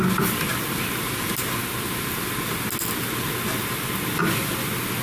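A few light, sharp clicks of metal soldering tools, tweezers and a soldering iron tip, touching the circuit board and a component. The loudest comes just after the start, then single clicks and a quick double click spread over the next few seconds, over faint steady hiss.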